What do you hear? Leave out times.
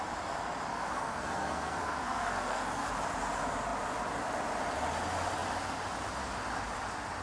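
Steady road-traffic noise.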